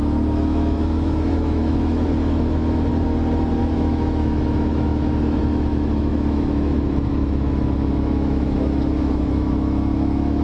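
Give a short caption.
ATV engine running steadily under way.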